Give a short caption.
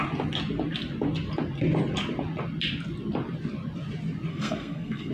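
Close eating sounds of a person eating rice and boiled egg by hand: chewing and lip smacks, heard as many small clicks, with a few sharper clicks.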